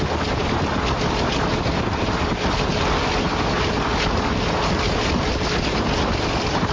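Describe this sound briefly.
ALCO diesel locomotive under way, heard from aboard, a steady rumble and rush with heavy wind noise on the microphone.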